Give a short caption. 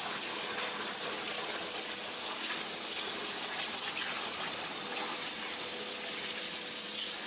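High-pressure waterjet cutter's jet hissing steadily as it cuts through metal plate, with a faint steady hum underneath.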